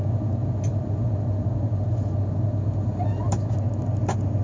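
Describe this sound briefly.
Cabin noise of an ATR 72 turboprop in the climb: a steady low drone from the propellers and engines.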